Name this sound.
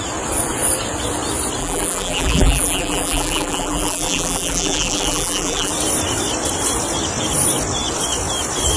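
cricket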